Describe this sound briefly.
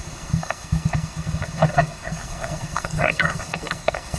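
Underwater sound through a GoPro's waterproof housing in shallow sea water: a muffled, uneven low rumble of moving water.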